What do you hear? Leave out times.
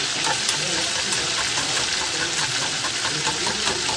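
Steady hiss and bubbling of cooking on a hob: chicken deep-frying in oil and potatoes boiling in a steamer pan, with a wire whisk stirring cheese sauce in a saucepan.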